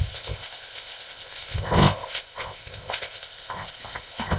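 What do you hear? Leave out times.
Diced onion sizzling steadily in hot oil in a pot, with a few scattered knocks and clinks of kitchenware.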